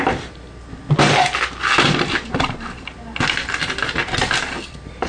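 Clicks and light clatter from a fingerboard's small metal trucks and parts being handled and worked off the deck. The sounds come in irregular bunches with short pauses between.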